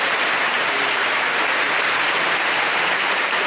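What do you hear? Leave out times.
A large congregation clapping in sustained, steady applause.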